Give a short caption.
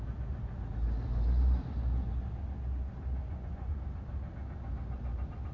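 Low, steady outdoor rumble.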